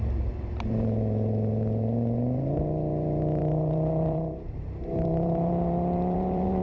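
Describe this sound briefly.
2008 Audi S6's Lamborghini-derived 5.2-litre V10 with a partially resonated Milltek exhaust, heard from inside the cabin while driving.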